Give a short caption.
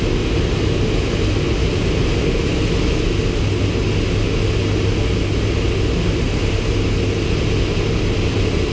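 Turboprop engine and propeller of a Thrush agricultural spray plane running steadily in flight, a constant low drone with no change in pitch.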